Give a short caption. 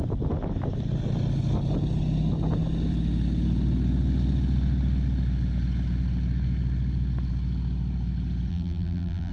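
Zlín Z-37A Čmelák's nine-cylinder radial engine and propeller at takeoff power.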